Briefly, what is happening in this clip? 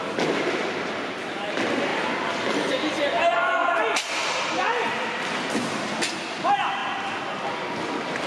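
Inline hockey play in a large echoing hall: irregular sharp clacks and knocks of sticks hitting the puck and the rink boards, over the rolling of skate wheels on the wooden floor and distant shouts of players and spectators.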